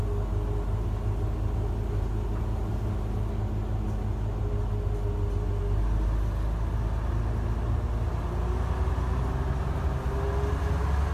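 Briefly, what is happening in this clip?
A 1971 Daimler Fleetline double-decker bus's rear-mounted diesel engine, heard from inside the lower deck as the bus drives, its note shifting in pitch several times.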